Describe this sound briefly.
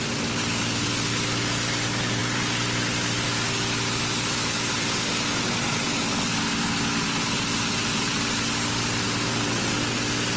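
Avro Lancaster's four Rolls-Royce Merlin V12 engines running together on a ground engine run, propellers turning.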